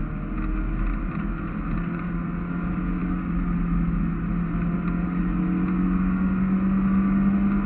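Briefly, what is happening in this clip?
Mazda MX-5 race car's four-cylinder engine, heard from inside the open cockpit at racing speed, rising in pitch as it accelerates and dropping at each gear change. A steady rush of wind and road noise runs underneath.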